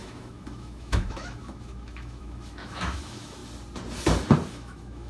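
Front door shutting and a heavy cardboard box being set down on a hard floor: a few separate knocks and thuds, the loudest a double thud a little past the middle, then a sharp click near the end.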